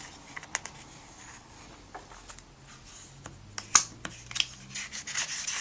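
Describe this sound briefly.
Pages of a comic book being turned one after another.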